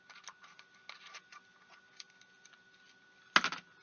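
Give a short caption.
Light clicks and scratches of a night vision monocular's plastic housing, tube mount and wires being handled and fitted together.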